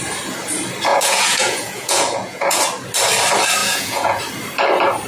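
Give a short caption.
A steel wire-mesh skimmer scraping and knocking against a kadai of frying oil as gulab jamun are turned and scooped out.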